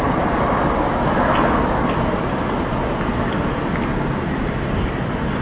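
Steady outdoor rushing noise, a mix of low rumble and hiss, with a couple of faint short high sounds about one and a half seconds in.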